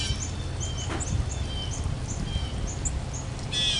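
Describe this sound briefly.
Northern cardinals calling.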